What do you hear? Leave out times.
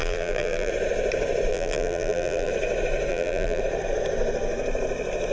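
Underwater sound heard through a camera's waterproof housing.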